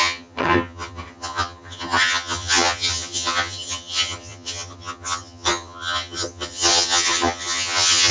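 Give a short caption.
A cardboard trading-card mini box being handled and opened: scrapes and clicks.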